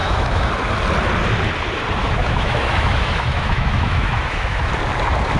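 Sea surf washing over rocks, with wind buffeting the microphone as a steady low rumble.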